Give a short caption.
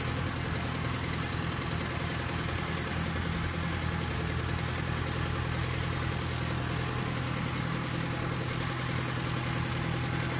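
Diesel engine of a mobile boat hoist (travel lift) running steadily as the hoist drives along with a boat slung beneath it.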